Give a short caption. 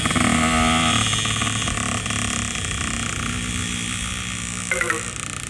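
Dirt bike engines running: a full-size motocross bike pulls away and fades with distance, with a child's small motorbike running at the same time.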